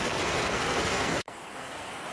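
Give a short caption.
Steady hiss of rain.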